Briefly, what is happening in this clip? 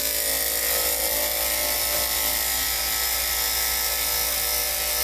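Electric dog grooming clippers running steadily as they shave a dog's coat, a constant hum with no breaks.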